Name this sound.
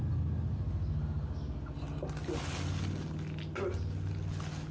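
rooster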